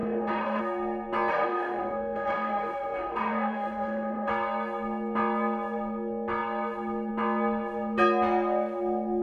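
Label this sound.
church bell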